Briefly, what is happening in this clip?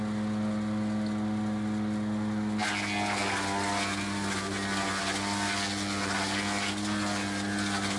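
Caravaggi CIPPO 7 compact branch chipper with its engine running at a steady speed.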